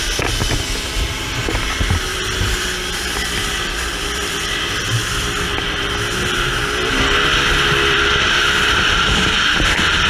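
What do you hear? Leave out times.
Small outboard motor running with the boat under way at speed, wind buffeting the microphone.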